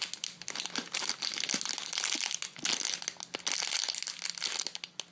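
A clear plastic bag around a squishy toy crinkles as hands turn and handle it, in quick irregular crackles that stop shortly before the end.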